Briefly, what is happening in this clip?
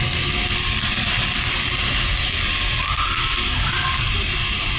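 Chopped garlic frying in hot oil for a baghar (tarka), a steady sizzling hiss with many small scattered pops and crackles.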